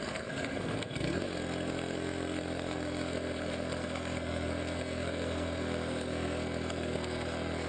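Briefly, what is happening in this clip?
Junior sprint car engine running hard at high, steady revs, heard close up from the car's own onboard camera.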